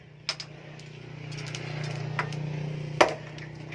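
Sledgehammer and hand-hammer blows on red-hot axe steel on an anvil: sharp metal strikes, one at the start, one about half a second in, a loud one about three seconds in and one near the end. A steady low hum swells between the strikes and stops at the loud blow.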